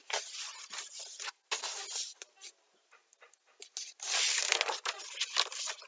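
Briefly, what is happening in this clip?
Pages of a thin paperback book being opened and handled, rustling and flapping in a run of short bursts.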